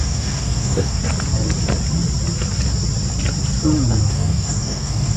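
Steady, high-pitched drone of an insect chorus, with a few faint clicks on top.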